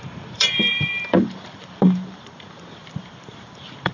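Sword-and-shield sparring blows: a metal clang about half a second in that rings on for about half a second, then two duller knocks of blows landing on wooden shields, the second about two seconds in.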